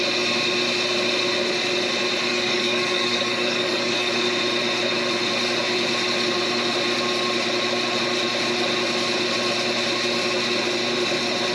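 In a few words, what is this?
drill press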